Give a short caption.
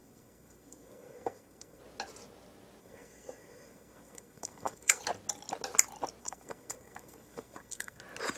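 Close-miked chewing and crunching of a lettuce wrap filled with spicy pig's trotters.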